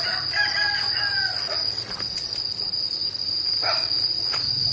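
A rooster crows once, faintly, for about a second and a half near the start, over a steady high-pitched insect drone.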